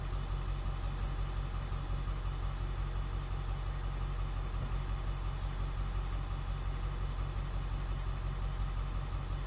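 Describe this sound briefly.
Pickup truck engine idling steadily in reverse as the truck creeps back under a truck camper.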